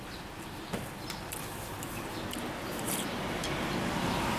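A road vehicle approaching, its noise growing steadily louder, with a few faint clicks over it.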